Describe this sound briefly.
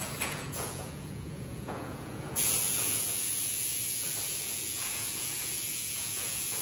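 Fabro oval automatic screen-printing machine running.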